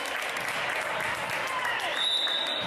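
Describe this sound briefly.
Echoing voices and chatter in a gymnasium during a volleyball game, with the ball being hit and bouncing on the hardwood court.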